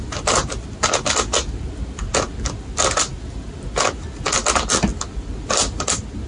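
Plastic speedcubing puzzle being turned by hand: irregular clicks and clacks of layer turns, some single and some in quick clusters, with short pauses between them.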